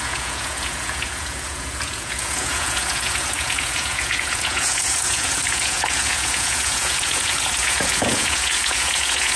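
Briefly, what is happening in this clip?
Raw keema (minced meat) dropped by hand into hot oil and browned ginger-garlic paste in a wok, sizzling and crackling.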